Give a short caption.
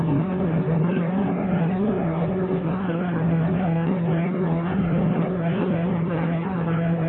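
Car cruising steadily, heard from inside the cabin: a constant engine hum over an even rush of road and wind noise, unchanging throughout.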